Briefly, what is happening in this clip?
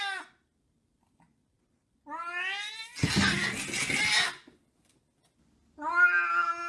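Domestic cats caterwauling: three long drawn-out yowls. The first rises in pitch.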